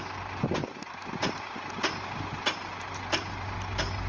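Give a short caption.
Diesel engines of heavy earthmoving machines (dump truck and bulldozer) running, with frequent clanks and knocks.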